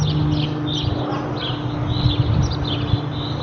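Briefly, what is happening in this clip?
Twin-turboprop Beechcraft King Air 90 high overhead, a steady distant propeller drone with a higher overtone.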